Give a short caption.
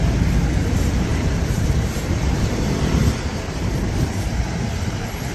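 Busy street ambience.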